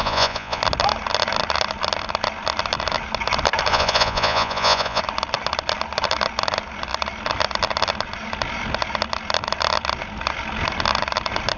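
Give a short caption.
Mountain bike rolling fast down a gravel and dirt trail: steady tyre rumble over loose stones with constant rattling and clatter from the bike, picked up by a camera mounted on the bike.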